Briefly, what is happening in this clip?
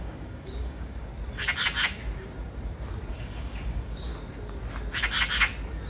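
Oriental magpie (Pica serica) giving its harsh chattering call.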